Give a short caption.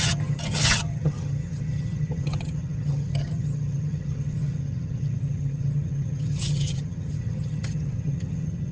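An engine runs with a steady low drone throughout.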